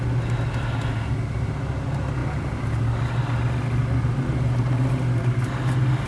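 Engines of ex-military off-road trucks running steadily as they drive across rough ground, a constant low engine hum.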